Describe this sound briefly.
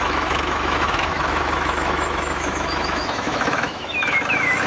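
A vehicle engine runs with a low, steady hum, while birds chirp.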